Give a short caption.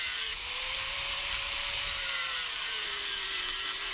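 Angle grinder with a flap disc grinding old nickel weld off a cast-iron pump housing, its motor pitch wavering under load.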